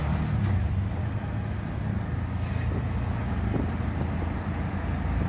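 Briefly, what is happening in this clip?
Engine and road noise heard from inside a moving auto-rickshaw: a steady low hum and rumble, with the sound of surrounding city traffic.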